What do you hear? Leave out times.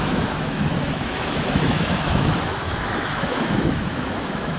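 Small Black Sea waves breaking and washing up a sandy beach in a steady hiss of surf, with wind rumbling on the microphone.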